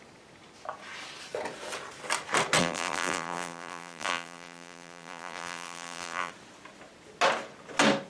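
Handling noise from a paper cone and plastic toy phonograph parts: rustling and light clicks, a sharp click about three and a half seconds in, then two loud knocks near the end as parts are set down on the table.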